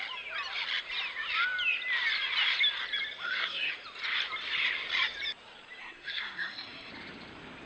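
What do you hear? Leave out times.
A flock of African grey parrots calling.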